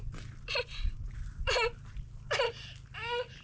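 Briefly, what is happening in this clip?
A young child crying.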